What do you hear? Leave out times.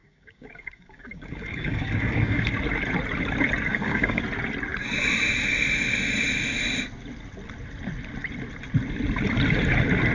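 Underwater sound of scuba regulator breathing.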